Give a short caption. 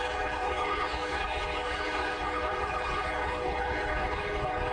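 A pair of CSX GE diesel locomotives running light, the horn sounding a chord in long blasts.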